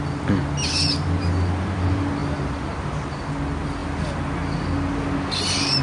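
Cornered wild rat squealing twice, short harsh high-pitched squeaks about four and a half seconds apart, over a steady low hum.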